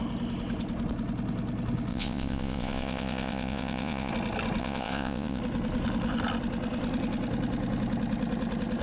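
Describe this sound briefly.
Small boat's outboard motor idling steadily.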